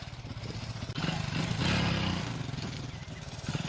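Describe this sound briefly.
Small motorcycle engines revving and idling, the engine note swelling and falling several times.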